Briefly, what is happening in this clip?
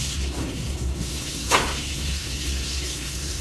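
Water running steadily from a kitchen tap, a continuous hiss.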